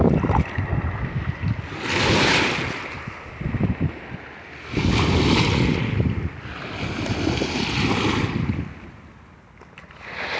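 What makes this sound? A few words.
ocean waves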